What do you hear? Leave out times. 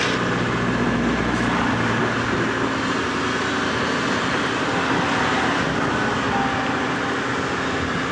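Tracked hydraulic excavators working a demolition site: the Volvo EC240B NLC with demolition shears runs steadily, its diesel and hydraulics under load, with rattling and a few thin squeals.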